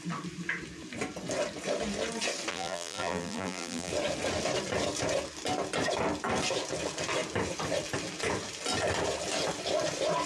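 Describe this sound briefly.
Spatula scraping and stirring an egg scrambling with onion and tomato in a hot metal kadai, fast strokes over a sizzle.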